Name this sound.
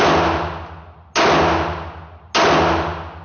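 pistol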